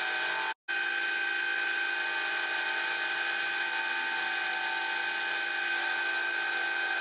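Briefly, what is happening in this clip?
Electric motor of a workshop machine running with a steady high whine.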